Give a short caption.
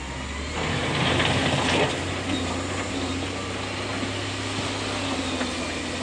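Heavy diesel earthmoving machinery working.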